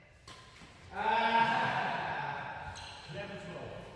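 A racket hit on the shuttlecock about half a second in, then a player's long wordless vocal cry lasting about two seconds, with a shorter voiced sound after it.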